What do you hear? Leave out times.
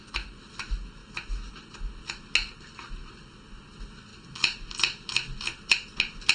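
Small paring knife chopping garlic cloves on a wooden cutting board.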